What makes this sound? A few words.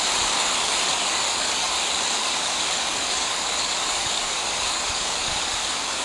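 hiss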